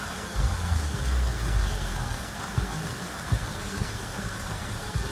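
Van engine idling while stopped close by, with wind gusting on the microphone about half a second in.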